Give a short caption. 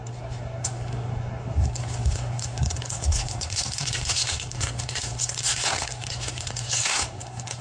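Foil wrapper of a Panini Prizm baseball card pack crinkling and tearing as it is ripped open by hand.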